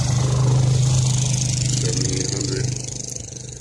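A nearby motor vehicle's engine running with a steady low drone, loudest about a second in, then dropping away about three seconds in.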